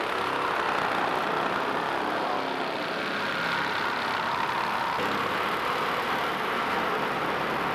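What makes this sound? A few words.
reciprocating saw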